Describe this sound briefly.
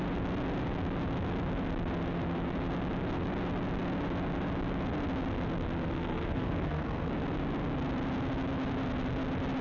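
XK250 quadcopter's motors and propellers humming steadily and loudly, picked up by the drone's own onboard camera microphone.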